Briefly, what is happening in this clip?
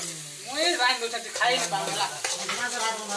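A steel spoon stirs and scrapes thick curry in an aluminium kadai, clinking against the pan several times, while the gravy sizzles as it fries.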